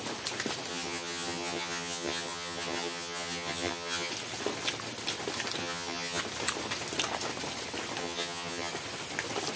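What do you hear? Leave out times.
Close-miked eating sounds: chewing and lip smacking, with many small wet clicks as bare fingers work through soft food.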